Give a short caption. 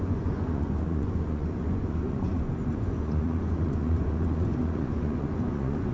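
Steady running noise of a car on the move, heard from inside the cabin.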